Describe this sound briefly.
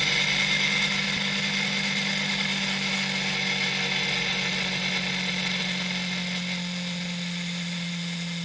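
Motorcycle engine droning steadily at motorway cruising speed, with wind and road noise.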